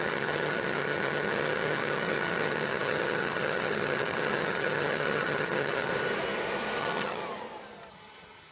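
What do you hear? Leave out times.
Leaf blower running flat out.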